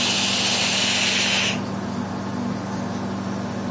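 Hiss of air drawn through a Dark Horse clone dripping atomizer with its coil firing and sizzling, at about 100 watts, lasting nearly two seconds, followed by a fainter breathy exhale.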